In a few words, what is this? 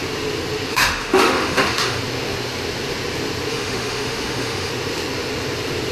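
tools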